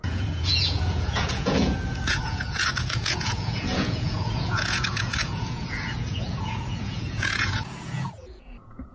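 Vegetables being prepared by hand over a steel plate: a run of sharp clicks and scrapes, thickest two to three seconds in and again about five seconds in, over a low hum. The sound sets in just after the start and cuts off about eight seconds in.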